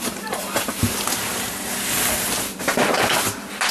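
Brown kraft-paper meal-kit bags rustling and crinkling as they are handled and moved, with a couple of light knocks as they are set down.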